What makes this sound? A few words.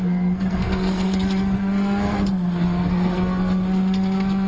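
rally car engine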